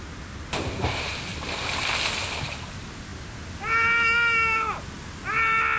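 A short burst of hiss, then a high wailing cry held for about a second and falling off at the end, followed by a run of shorter wavering wails.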